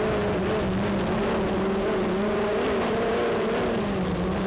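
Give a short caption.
Electric motors and propellers of a small FPV aircraft, loud and close through its onboard camera's microphone: a steady buzzing whine whose pitch wavers slightly up and down with throttle changes.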